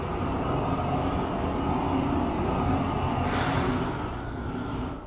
Brussels, Rue Berckmans, workers on a roof
Workers putting macadam roofing for water isolation.